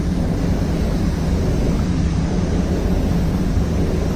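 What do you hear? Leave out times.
Steady drone of a paint booth's air-handling fans, over which the hiss of a spray gun's compressed air starts and stops as the trigger is pulled and released in passes.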